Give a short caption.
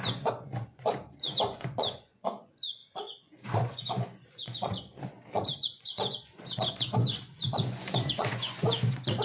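Young chicks peeping in rapid, repeated short falling high notes, over low clucking from a mother hen.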